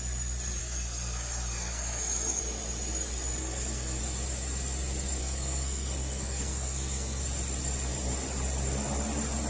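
The two Pratt & Whitney PT6A-27 turboprop engines of a DHC-6-300 Twin Otter running steadily, heard inside the cockpit: a deep propeller drone with a steady high turbine whine above it.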